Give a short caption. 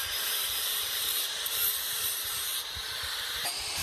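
Handheld angle grinder with an abrasive disc grinding the steel of a knife blade.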